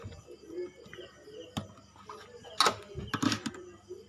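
A few sharp clicks and knocks of hands working at a motorcycle's fuel pump and its wiring socket, the loudest cluster about three seconds in.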